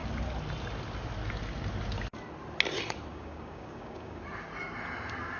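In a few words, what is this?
rooster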